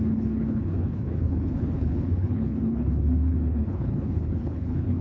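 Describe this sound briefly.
Bus engine running under way, its pitch rising and falling several times as it pulls and eases off, with a steady low drone beneath.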